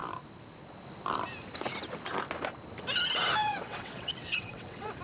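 Great egrets giving a series of short, rough calls, the kind of noise that is truly disgusting for such an elegant bird.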